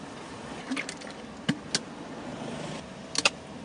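Steady hum inside a car cabin, with a few light clicks and knocks as a plastic shaker bottle is handled.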